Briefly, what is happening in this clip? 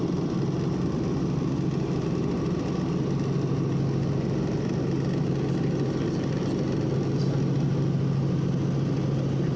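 Helicopter in flight heard from inside the cabin: the steady, loud drone of engine and rotors.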